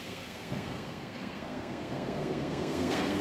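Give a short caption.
Ezh3/Em-508T metro train pulling out of the station, its traction motors whining and rising steadily in pitch as it gathers speed, over the rumble of the wheels.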